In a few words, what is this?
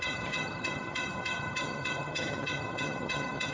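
crossing bell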